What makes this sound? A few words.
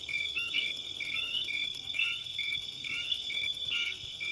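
insect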